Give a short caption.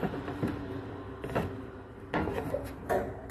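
Irregular sharp clicks and light taps in a budgerigar cage with a wire floor grille, about seven in all.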